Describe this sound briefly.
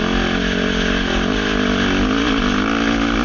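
2006 Suzuki RM-Z250 dirt bike's single-cylinder four-stroke engine running hard under load, its pitch rising and falling with the throttle.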